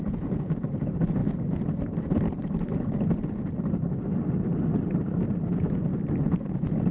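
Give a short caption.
Bobsleigh running down an ice track, heard from on board: a steady low rumble of the steel runners on the ice.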